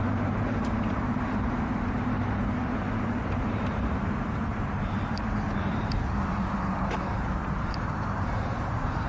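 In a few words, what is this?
ambient noise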